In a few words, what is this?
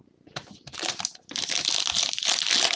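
foil wrapper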